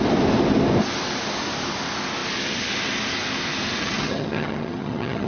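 Loud, dense shop-machinery noise that cuts abruptly, about half a second in, to a steady hiss of compressed air lasting about three seconds, followed by a couple of short knocks.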